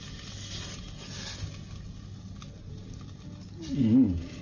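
Chicken breast pieces sizzling in a hot air-fryer basket as they are turned over to cook the other side, with a few light clicks.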